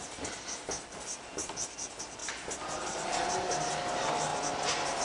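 Marker writing on a whiteboard, heard faintly as short strokes and scratches. A faint steady tone comes in about halfway through.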